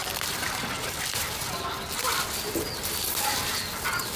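Lemongrass stalks snapping as they are harvested by hand: four sharp snaps about a second apart.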